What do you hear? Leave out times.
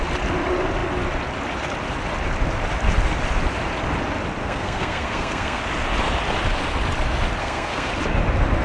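Wind buffeting the microphone over a steady wash of sea water.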